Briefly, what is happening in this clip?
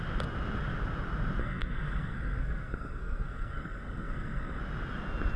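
Wind buffeting a GoPro Hero 3 on a paraglider in flight.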